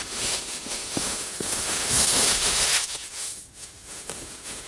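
Tissue paper rustling and crinkling as it is pulled off a cardboard box, loudest around two seconds in and dying away after about three seconds, with a few light taps.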